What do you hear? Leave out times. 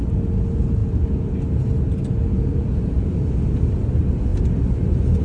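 Loud, steady low rumble of wind buffeting the microphone, mixed with the jet engines of an arriving Airbus A330-300 airliner.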